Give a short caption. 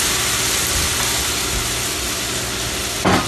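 Shrimp frying in stainless steel skillets on a gas stove: a steady sizzling hiss.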